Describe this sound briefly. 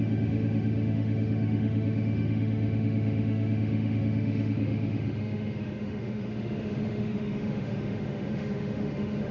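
The Mercedes-Benz Citaro bus's OM906hLA six-cylinder diesel engine running, heard inside the bus cabin as a steady low hum.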